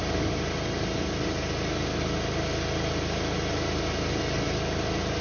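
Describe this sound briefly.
Greens mower engine running steadily while mowing, its pitch shifting slightly a few times.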